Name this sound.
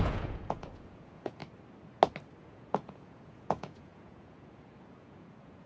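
door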